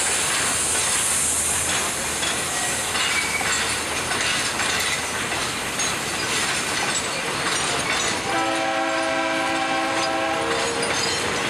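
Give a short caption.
Ballast train of hopper wagons rolling past on jointed track, a steady rumble with wheel clicks throughout.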